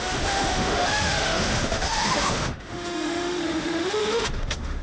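FPV racing quadcopter's electric motors and propellers spinning up from the grass and flying: a loud rush of prop wash with whining motor tones that glide up and down as the throttle changes. Near the end, a quick run of sharp cracks.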